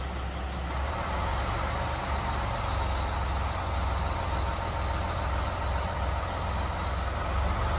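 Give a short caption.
KiHa 183-series diesel express railcars idling with a steady low engine drone.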